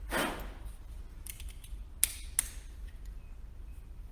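Wiring loom being handled: a short rustle of wires, then a few sharp clicks of plastic connectors being handled and pushed together.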